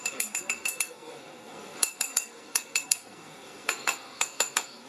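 Light metal-on-metal taps in about four quick runs of a few taps each, every tap with a short clear ring: a small metal tool rapping a metal hub pattern bedded in a sand-casting mold, the usual way of loosening a pattern from the packed sand before it is drawn out.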